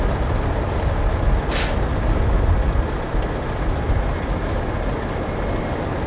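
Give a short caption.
Semi-truck diesel engine idling, a steady low rumble.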